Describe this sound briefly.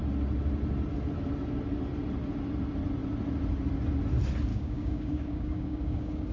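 Scania OmniCity bus's rear-mounted diesel engine running, heard from inside the passenger saloon as a steady low rumble.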